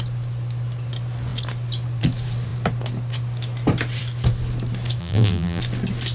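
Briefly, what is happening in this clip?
Scattered light clicks and taps of art tools being handled on a work table, over a steady low electrical hum.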